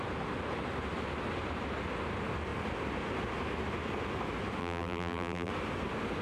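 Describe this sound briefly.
2TE116 twin-section diesel locomotive passing at speed with a freight train of tank cars.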